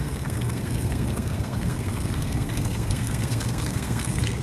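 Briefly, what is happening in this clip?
Steady low rumble with a watery, pouring hiss and scattered light ticks, as a topwater frog lure is worked across shallow, grassy water.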